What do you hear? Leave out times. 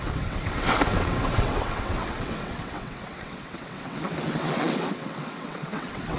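Skis hissing through soft powder snow, mixed with wind rushing over the microphone as the skier moves. The hiss rises and falls, with three louder swells.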